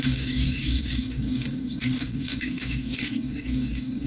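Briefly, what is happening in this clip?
Scattered small clicks and crinkling from craft supplies being handled by hand.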